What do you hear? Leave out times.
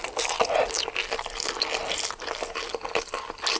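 Close-miked mukbang eating sounds: loud crunchy bites and chewing of a crusty cheese-topped baguette pizza. They come in cut-together stretches with brief silent gaps between them.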